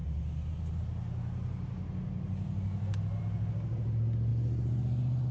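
A vehicle engine running steadily, a low rumble that rises slightly in pitch about four seconds in, with one faint click about three seconds in.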